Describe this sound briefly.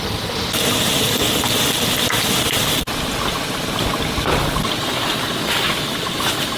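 Steady hiss of a pot of meatballs simmering over a low flame.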